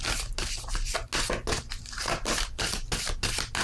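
A deck of tarot cards being shuffled by hand, giving a quick, irregular run of short card clicks and flicks.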